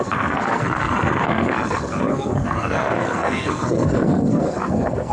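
Wind buffeting the phone's microphone on a moving scooter, a loud, rough, fluctuating rush mixed with road and engine noise. A man's voice starts near the end.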